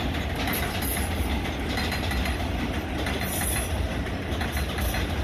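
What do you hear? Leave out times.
New York City subway train running past on the elevated track.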